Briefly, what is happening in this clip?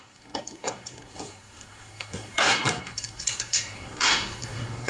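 Hand tools knocking and clanking on steel while lawn mower blades are being taken off.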